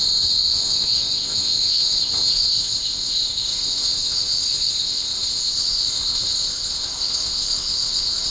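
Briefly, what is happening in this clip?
Steady, high-pitched chorus of insects trilling without a break, with a few faint sharp clicks scattered through it.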